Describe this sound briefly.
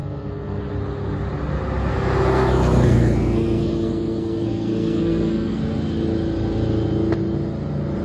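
Classic car engine running and accelerating.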